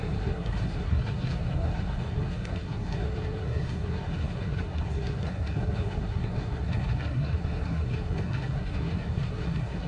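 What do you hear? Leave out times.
Running noise of a Bombardier Innovia APM 100 rubber-tyred people-mover car, heard from inside.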